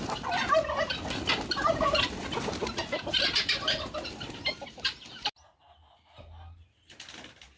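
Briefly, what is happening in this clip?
A flock of chickens clucking, with wings flapping, at a busy coop.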